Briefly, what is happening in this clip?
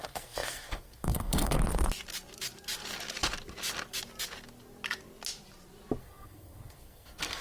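Plastic courier mailer bags crinkling and rustling as they are handled and opened.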